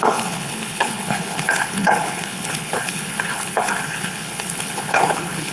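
A wooden spatula scraping and knocking against a stainless steel frying pan as food is stirred in garlic butter, with a scatter of short scrapes and clicks over a faint sizzle.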